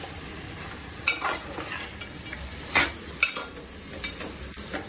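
Shredded cabbage sizzling in hot oil and masala in a steel pan as it is stirred, with a metal spoon clinking sharply against the pan a few times.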